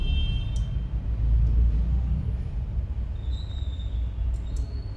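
A low steady rumble, with a few short high-pitched squeals and light clicks over it.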